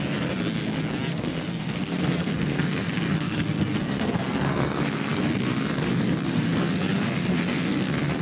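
Several motocross dirt bike engines running together, a steady, loud din.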